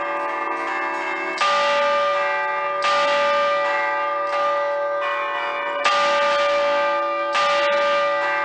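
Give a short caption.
Five Ambrosian church bells in D, cast by Giorgio Pruneri in 1875, chimed by hand on cords to their clappers in a festive allegrezza, heard close up in the belfry.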